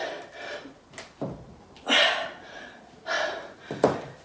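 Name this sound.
breathing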